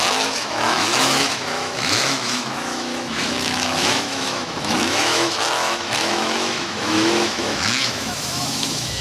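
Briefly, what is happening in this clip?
Rock bouncer buggy engine revving hard in repeated rising and falling bursts as the buggy climbs a rocky hill, with voices of spectators.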